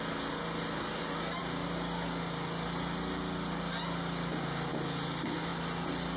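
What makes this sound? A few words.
vehicle engine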